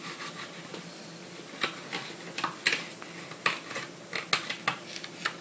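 A dozen or so light, irregular clicks and rubbing scrapes, mostly from about one and a half seconds in, over a faint steady hum.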